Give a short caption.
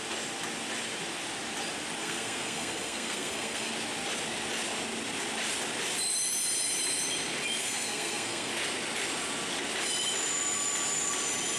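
New York City Subway train rolling past on elevated track with a steady, loud rumble of wheels on rails.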